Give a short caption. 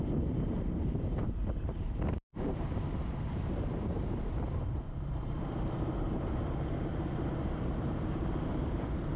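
Motorcycle engine running steadily while riding, over a rush of wind and road noise.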